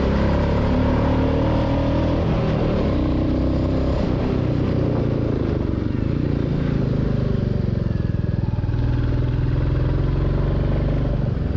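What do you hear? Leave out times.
Royal Enfield Classic 350's single-cylinder engine, with about 35,000 km on it, running under way.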